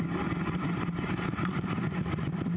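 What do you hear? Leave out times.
Steady rushing noise picked up by a camera on a moving bicycle, from wind over the microphone and the bike rolling over pavement. It holds at an even level throughout.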